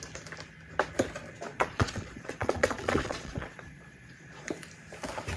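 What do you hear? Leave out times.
Kittens play-fighting on a cat scratcher: an irregular patter of paws, claws scratching and light knocks against the scratcher.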